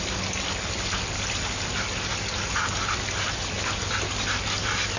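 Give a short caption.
Dogs moving and splashing in a kiddie pool while water trickles.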